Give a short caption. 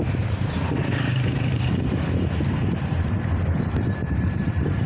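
Car driving along a street, heard from inside the car: a steady low rumble of road and engine noise with some wind buffeting.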